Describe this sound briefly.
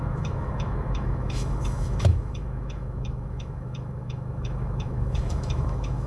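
Car cabin road and engine noise while driving.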